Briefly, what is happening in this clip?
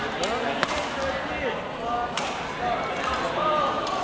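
Badminton rackets striking shuttlecocks across several courts, sharp pops at irregular intervals, over the chatter of many voices.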